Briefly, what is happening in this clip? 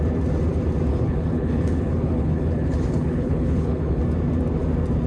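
Steady roar of jet engines and airflow heard inside the cabin of a Jetstar airliner in flight after takeoff.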